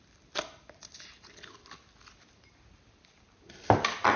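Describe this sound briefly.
Thick glossy slime being stretched and folded by hand, giving a run of sharp sticky pops and crackles as air pockets burst.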